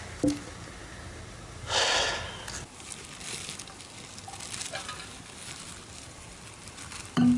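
Small clicks and a short rustle as a bell pepper is cut up with a knife over a paper towel on a wooden picnic table, then a single sharp knock with a brief low ring about three-quarters of the way through.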